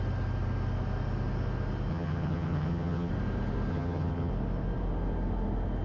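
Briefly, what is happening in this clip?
A steady low engine drone, running evenly without change.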